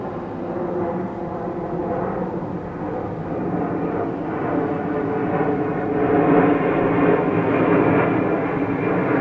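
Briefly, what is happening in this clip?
Airplane passing overhead.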